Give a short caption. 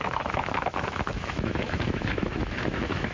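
Hoofbeats of several galloping horses, a dense, continuous clatter of hooves on a dirt trail.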